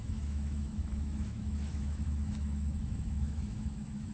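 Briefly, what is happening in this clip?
Low, steady rumble with a little unevenness, and a few faint clicks over it.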